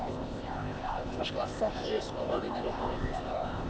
Plato Filozofskog fakulteta 2, (The Faculty of Philosophy) Belgrade